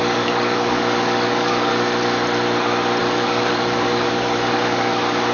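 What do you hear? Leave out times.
Aquarium pump running: a steady hum under an even hiss of moving water.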